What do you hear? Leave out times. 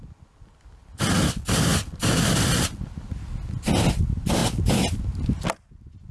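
TRESemmé aerosol hairspray can sprayed in about six short hissing bursts.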